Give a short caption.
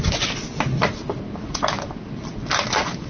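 Cardstock pieces handled by hand on a craft mat while a label is stuck on with foam adhesive dots: a few faint, scattered taps and paper rustles.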